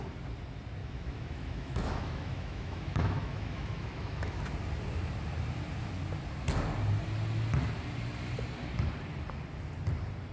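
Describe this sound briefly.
Basketball bouncing on a hard outdoor court and striking the hoop.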